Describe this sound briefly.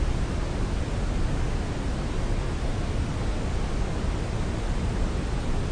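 Brown noise: a steady, unchanging hiss weighted heavily toward the low end, so it sounds deep and muffled rather than bright.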